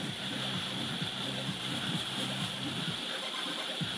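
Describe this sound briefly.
Hot air rework station blowing a steady hiss of hot air from its nozzle onto surface-mount parts on a circuit board, reflowing the solder.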